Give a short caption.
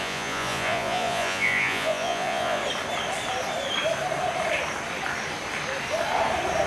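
Birds calling in the background.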